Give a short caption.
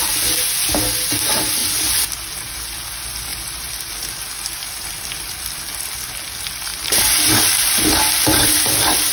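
Ground chili paste frying in oil in a wok, sizzling steadily while a spatula scrapes and stirs it in irregular strokes.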